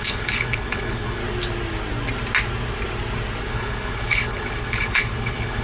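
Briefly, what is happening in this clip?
Scattered light metallic clicks and clinks from a small wrench on the reverse-threaded rotor nut of a vintage spinning reel, with the reel handled between turns as the nut is tightened.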